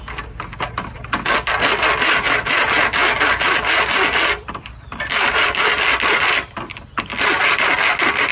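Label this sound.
scraping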